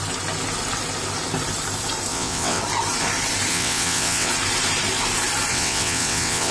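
Marinated chicken pieces sizzling in a pan as a slotted metal spatula stirs them. The sizzle grows a little louder about two and a half seconds in, and the spatula clicks against the pan a few times.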